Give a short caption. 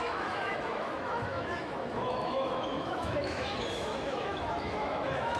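Spectators chattering in the echoing sports hall, with the thud of a handball bouncing on the court floor now and then.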